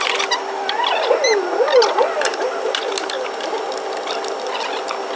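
Small clicks, taps and scrapes of engine parts being handled and fitted by hand, with a wavering squeak that slides up and down in pitch from about half a second in for a couple of seconds, over a steady hum.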